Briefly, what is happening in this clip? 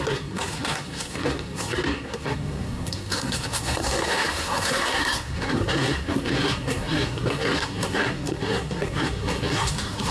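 Ice being bitten and chewed, with scattered sharp crackles and a metal spoon scraping and clinking in a steel bowl.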